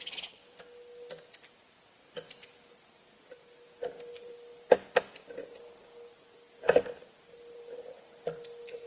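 Blue jay's beak pecking and tapping on a plastic bird feeder, close to the feeder's built-in microphone: irregular sharp taps, with a short rustling burst at the start and a faint steady hum underneath.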